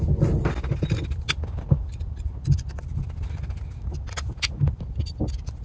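Irregular light clicks and scrapes of small metal parts: flathead screws being driven by hand to fasten a flat mounting bracket to a manual 4WD actuator.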